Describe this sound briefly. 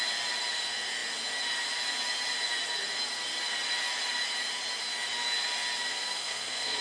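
Hand-held power tool, a sander or buffer, run steadily against a car's hood: a constant high whine over hiss.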